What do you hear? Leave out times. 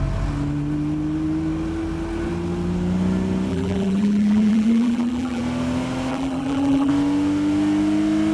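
Porsche Boxster race car's flat-six engine heard from inside the cockpit.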